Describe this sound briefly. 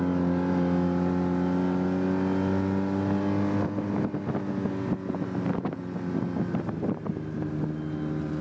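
Ski-Doo snowmobile engine running steadily at speed.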